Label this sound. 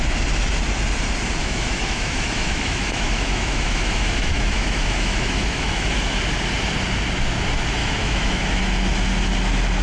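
boat engine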